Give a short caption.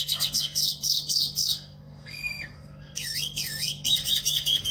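Caged larks singing: a varied run of rapid chirps, whistles and trills in short phrases broken by brief pauses, over a faint steady hum.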